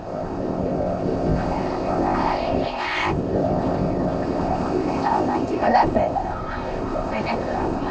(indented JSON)
{
  "title": "Taganga, Playa Grande. Carmen vendedora de cocadas",
  "date": "2011-03-27 15:14:00",
  "description": "Carmen vende cocadas dulces hechos con coco, papaya, tamarindo y panela... así los promociona en la playa grande",
  "latitude": "11.27",
  "longitude": "-74.20",
  "altitude": "5",
  "timezone": "America/Bogota"
}